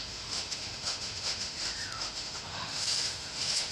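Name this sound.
sizzling steak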